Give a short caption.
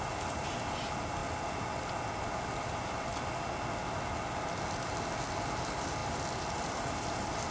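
Single-burner gas stove on a screw-on gas canister running steadily under a frying pan, with sausages and fries sizzling in it.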